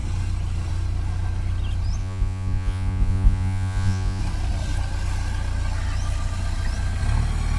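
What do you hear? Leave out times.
Diesel engines of a farm tractor and a JCB backhoe loader running steadily at idle, with a strong low hum. A few faint, short high chirps sound over it.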